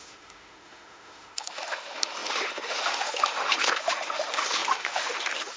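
Someone wading through shallow marsh water and grass, a continuous splashing and swishing with many small clicks, starting about one and a half seconds in.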